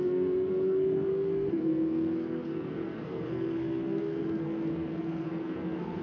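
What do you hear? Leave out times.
Ferrari 488 Challenge Evo race car engines running on the track.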